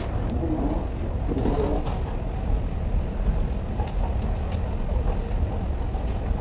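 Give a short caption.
Steady low rumble of a running escalator heard while riding it down, with a few faint clicks.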